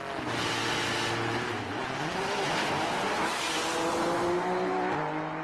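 A high-powered drag car accelerating hard past, its engine note dropping in steps as it shifts up. It is loudest about four and a half seconds in, then fades away.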